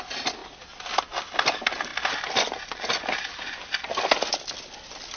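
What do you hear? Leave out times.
Steel hand truck and its chain rattling and clinking as it is pulled out from under a propped-up boulder: a string of irregular small metallic knocks.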